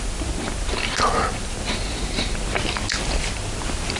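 Close-miked chewing and mouth sounds of a man eating cabbage roll casserole, with two sharp clicks, about a second in and about three seconds in.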